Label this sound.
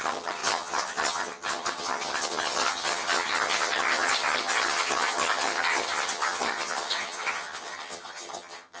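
audience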